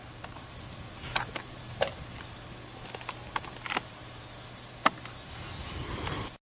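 Scattered sharp plastic clicks and knocks, about half a dozen, the loudest near the end, as a flexible polymer horse-fence rail is clipped into plastic post brackets.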